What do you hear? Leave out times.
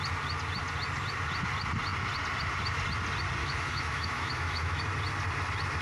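Diesel engines of Shantui DH17C2 crawler bulldozers running under load as they push dirt, a steady heavy rumble.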